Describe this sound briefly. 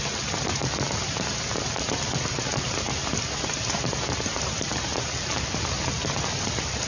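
Heavy rain falling steadily on tree leaves, with many individual drops landing close by as sharp taps.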